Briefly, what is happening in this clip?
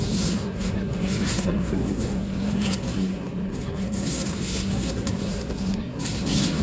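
Origami paper rustling and crinkling as it is folded and creased by hand, in many short crackly bursts, over a steady low hum.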